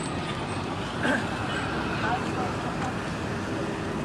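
Steady road traffic noise in a busy street, with faint chatter from people standing nearby.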